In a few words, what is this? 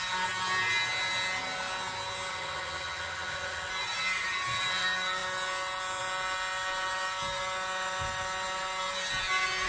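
electric blower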